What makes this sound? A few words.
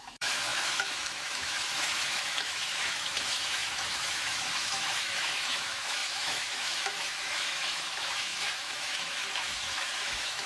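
frying food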